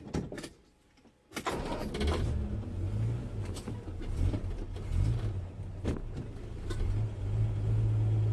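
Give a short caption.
Vauxhall PC Cresta's 3.3-litre straight-six engine starting.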